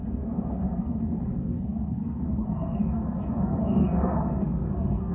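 Birds calling in short chirps, several scattered through, over a steady low rumble.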